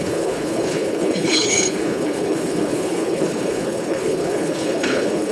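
A steady low workshop drone, with a single ringing metallic clink of steel on steel about one and a half seconds in and a faint click near the end.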